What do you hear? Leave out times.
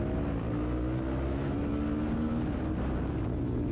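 Suzuki DR-Z400SM supermoto's single-cylinder four-stroke engine at race pace. The engine note rises and falls again and again as the rider accelerates and backs off through the corners, over a rush of wind noise.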